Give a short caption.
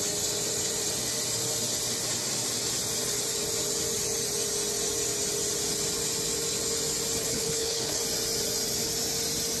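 Wood-Mizer LX250 bandsaw mill sawing through a horse chestnut cant: a steady, even run of motor and band blade in the wood, with the dust collector drawing sawdust through its hose.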